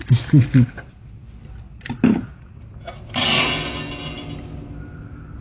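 A sharp click, then a sudden burst of electrical hiss with a buzzing hum, which fades away over about two seconds; it seems to come from powered audio gear that was left plugged in. A few short low murmurs come near the start.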